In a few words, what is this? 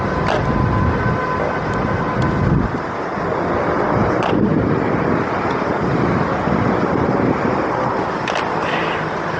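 footsteps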